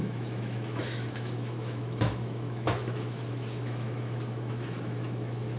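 Chef's knives cutting raw beef into cubes on plastic cutting boards, with a few sharp knocks of the blade meeting the board, the loudest two about two and two and a half seconds in and a smaller one near the end. A steady low hum runs underneath.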